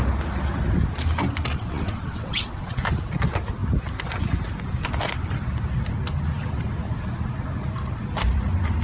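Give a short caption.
Scattered sharp clicks and small knocks over a steady low rumble, as a composite-body water meter clamped in a pipe vise is strained by hand.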